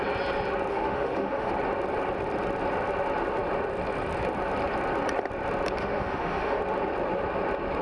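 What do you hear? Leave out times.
Steady rush of wind and road noise on a GoPro Hero3 riding along on a moving bicycle.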